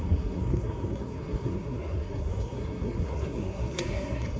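Low steady rumble of a Nagano Electric Railway 8500 series electric train standing at the platform, with a faint steady high tone and a sharp click near the end.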